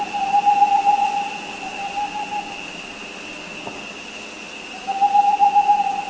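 Owl hooting: two long, wavering hoots, the first starting right away and lasting about three seconds, the second about four and a half seconds in, over a steady high-pitched tone.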